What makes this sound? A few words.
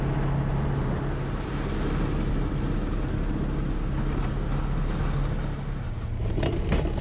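UTV engine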